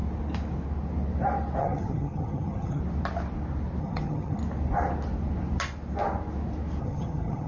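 A dog barking now and then, single barks or pairs a few seconds apart, over a steady low hum. A few sharp clicks fall in between.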